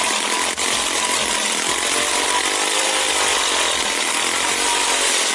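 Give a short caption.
Stationary diesel 'Peter' pump engine started up and running as it drives an irrigation water pump.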